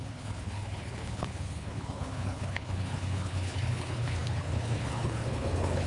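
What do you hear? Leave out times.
Motor vehicles passing close by.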